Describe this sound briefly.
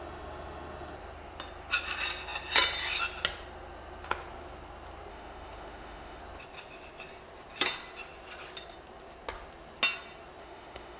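Metal spatula scraping and knocking against a de Buyer stainless-steel frying pan while turning pancakes.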